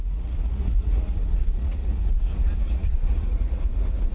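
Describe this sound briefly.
Steady low rumble of engine and road noise heard from inside a moving vehicle driving on a concrete road.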